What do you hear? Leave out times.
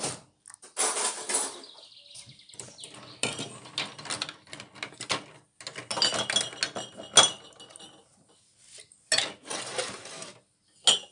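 Glass jars, a plastic funnel and a pot clinking and knocking on a tray as jars are filled with hot elderberry jelly, with a few short spells of pouring liquid and a glassy ring.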